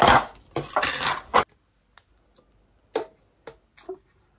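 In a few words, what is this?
handling noise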